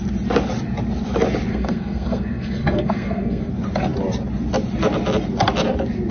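Fabric and stretch trim rustling as they are handled and positioned under a sewing machine's presser foot, with a few light clicks and one sharper knock near the end, over a low steady hum. The machine is not stitching.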